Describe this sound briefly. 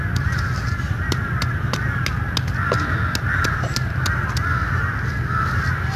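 A flock of birds chattering and cawing steadily, with a low hum underneath.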